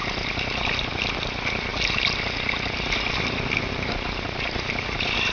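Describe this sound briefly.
Water splashing and lapping around a sea kayak as it is paddled.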